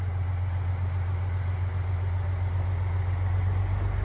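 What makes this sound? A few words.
diesel railcar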